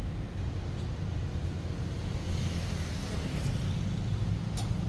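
Steady low engine hum of street traffic, with a few light clicks about four and a half seconds in.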